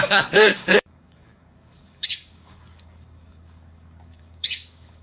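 A person laughing, cut off abruptly about a second in, then two short high-pitched chirps a couple of seconds apart over a faint low hum.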